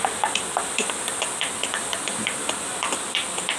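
Quick run of sharp mouth pops made by a boy with his hand cupped over his mouth, about five a second, each pop at a different pitch.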